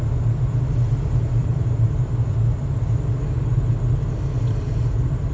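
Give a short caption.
Ford 6.8-litre Triton V10 of a 2003 E-450 motorhome idling steadily while still cold after a cold start, a low even rumble heard from inside the cab.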